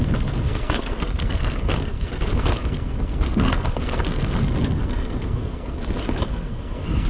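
Mountain bike riding over a rocky, gravelly trail: the tyres crunch on stones and the bike rattles with frequent short knocks, under steady wind rumble on the action camera's microphone.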